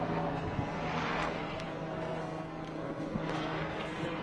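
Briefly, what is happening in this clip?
Helicopter in flight: a steady drone of rotor and engine.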